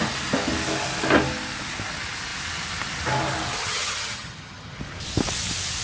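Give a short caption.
Minced-beef burger ring sizzling in a hot cast-iron plancha over a wood fire, with knocks and scrapes of a wooden board and the pan while the meat is flipped.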